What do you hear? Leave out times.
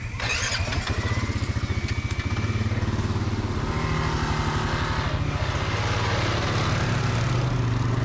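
ATV engine running and driven hard.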